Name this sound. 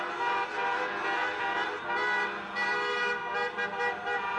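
fire engine siren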